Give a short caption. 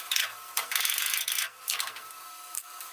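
Hammer and dolly working steel sheet metal: a fast, dense run of metallic taps with a few short pauses, the panel ringing under the blows. The blows are bringing the edges of new and original sheet metal together so they sit close enough to weld.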